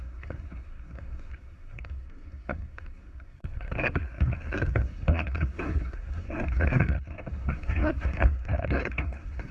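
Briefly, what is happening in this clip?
Sailing catamaran under way.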